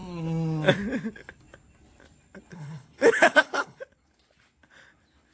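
Wordless man's voice sounds from eating hot food: a held vocal sound, falling in pitch, for about the first second, then a short, loud vocal outburst a little after three seconds in.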